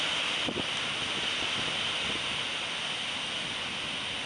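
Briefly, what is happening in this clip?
Heavy post-typhoon surf breaking and washing up a sand beach, a loud, steady wash of noise, with strong wind buffeting the microphone.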